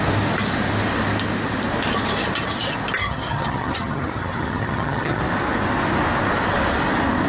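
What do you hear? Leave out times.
Melted fat and egg-and-cabbage batter sizzling on a flat-top griddle, with scattered metal clicks of tongs and a steel pitcher, over a steady hum of street traffic.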